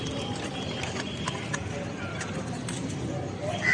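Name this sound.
crow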